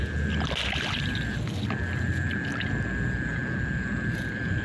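A wet cast net and its lead chain being handled and gathered up on wet grass, with small clicks and a brief louder rustle and splash about a second in. Underneath runs a steady thin high tone that drops out briefly about two seconds in.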